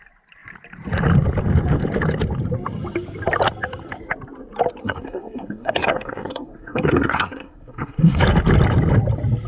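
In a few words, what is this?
scuba bubbles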